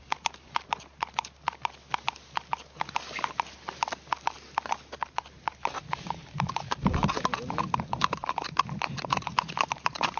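Icelandic horses' hooves striking bare ice in the tölt, a steady run of sharp clicks, about four to five a second, each with a ringing note. A low rumble joins about six seconds in, loudest near seven seconds.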